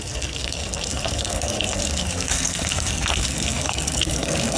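Fish frying in hot oil over a wood fire: a steady sizzle with scattered crackling pops.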